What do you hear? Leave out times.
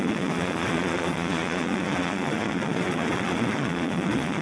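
Wind buffeting the microphone over steady rushing water and spray from dinghies moving fast in a strong breeze, a loud, even rush with no letup.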